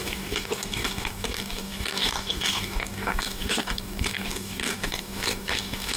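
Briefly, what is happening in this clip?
Close-miked crunching and chewing of crispy fried chicken.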